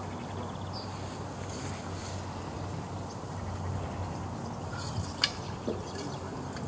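Outdoor lakeside ambience: a steady low hum with a few faint bird chirps, and one sharp click about five seconds in.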